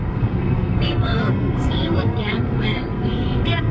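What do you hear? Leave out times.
Steady low road and engine rumble heard inside a moving car's cabin.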